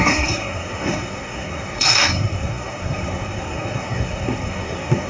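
Tableware handled on a table during a meal: one sharp clatter about one and a half seconds in, then a couple of faint knocks, over a faint steady hum.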